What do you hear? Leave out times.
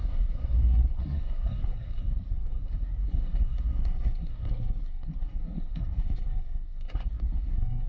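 Car's engine and road noise heard from inside the cabin: a low, steady rumble as the car moves slowly along a lane.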